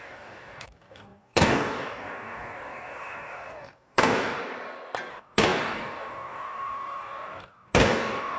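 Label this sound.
nail gun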